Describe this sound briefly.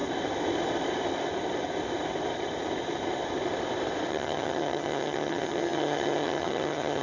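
Water poured into an aluminium kettle.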